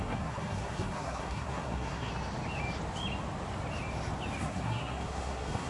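A bird chirping a quick series of short, high calls from about one and a half seconds in until about four and a half seconds in, over a steady low outdoor rumble.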